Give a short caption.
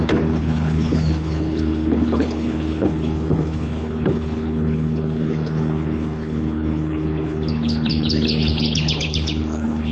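A steady low hum.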